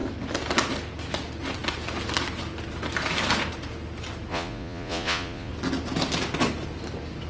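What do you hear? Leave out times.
Craft knife slicing and scoring packing tape on a cardboard box, making irregular scratches and clicks, with plastic wrap crinkling.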